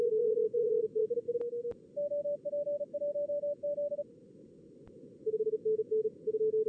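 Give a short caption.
Simulated contest Morse code from SkookumLogger's practice mode: fast CW tones at several pitches between about 250 and 550 Hz, callers at times overlapping two or three at once, over steady narrow-band receiver hiss.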